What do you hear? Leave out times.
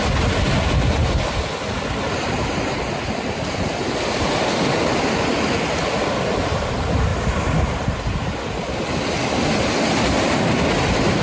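Small waves breaking and washing up on a sandy beach, the surf swelling and easing in a steady hiss.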